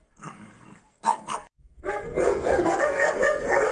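Dogs vocalising: a few faint short yips in the first half, then, after a brief dropout, loud continuous barking and whining from about two seconds in.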